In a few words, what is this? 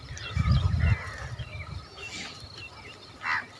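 birds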